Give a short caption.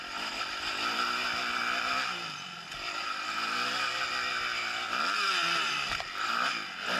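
Kawasaki KX250F's four-stroke single-cylinder engine revving up and down again and again as the bike is ridden round a motocross track.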